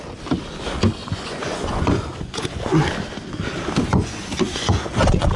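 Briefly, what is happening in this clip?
Irregular knocks, thuds and rustling as a landed Murray cod is handled in a landing net on the floor of a boat, over a measuring mat.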